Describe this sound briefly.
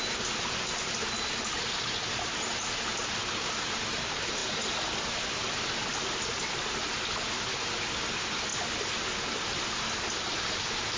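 Small forest brook running over stones: a steady rush and trickle of water, with occasional faint short ticks above it.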